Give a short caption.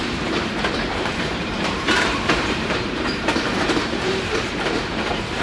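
Freight cars of a long, slow-moving train rolling over a road grade crossing: a steady rumble of wheels on rail with a continual clicking as the wheels pass over the rail joints and crossing.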